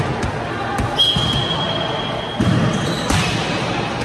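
A whistle blown in one steady note for about two seconds, then a sharp smack of a hand striking a light volleyball, with the hall echoing behind it. There are fainter ball knocks earlier, and voices in the hall.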